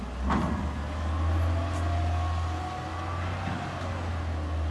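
Front-loading garbage truck's engine running as it pulls away, a steady low drone. A sharp knock comes about half a second in, and a faint whine is held from about two to four seconds in.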